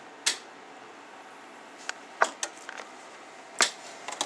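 Scattered short, sharp clicks and light knocks of handling noise, about ten in all, the loudest a little past halfway and about three and a half seconds in.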